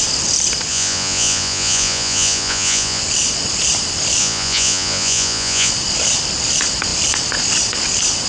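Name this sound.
insects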